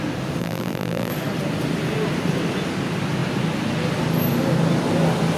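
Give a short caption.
Steady low outdoor background rumble, slowly growing louder.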